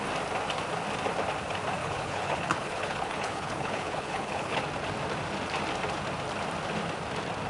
Poznan, Mateckiego Street - cloudburst
cloudburst on Saturday early afternoon. quite a commotion outside of the window. rain tumbling with wind. heavy drops banging on the window sill.